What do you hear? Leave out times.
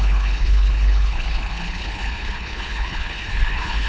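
270 cc four-stroke rental kart engine, heard from on board at speed, its pitch rising as it revs up along the straights and falling back into the corners, with other karts' engines close by. A heavy low rumble lies under it.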